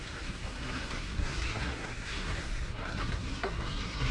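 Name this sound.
mountain bike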